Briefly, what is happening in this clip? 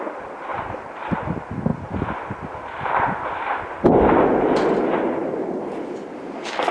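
Gunfire and heavier blasts in urban combat: a running crackle of shots.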